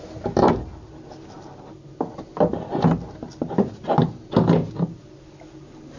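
Plastic coolant tank being pushed and knocked into its mounting bracket beside the radiator: one knock about half a second in, then a quick run of plastic knocks and rubs over the next few seconds as it seats.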